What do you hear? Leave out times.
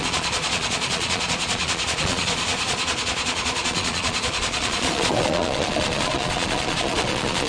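Sawmill machinery running: log saws and roller conveyors cutting and moving timber, first with a fast, even mechanical rattle.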